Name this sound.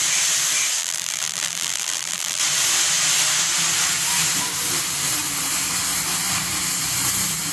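cutting torch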